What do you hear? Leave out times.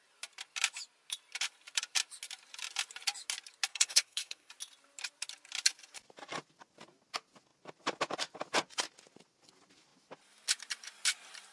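Side cutters and aviation snips clipping through the moulded hard-plastic dividers of a tool case.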